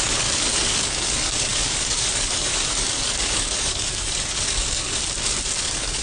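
Heavy rain beating on a car's roof and windscreen, heard from inside the moving car as a loud, steady hiss with a low rumble underneath.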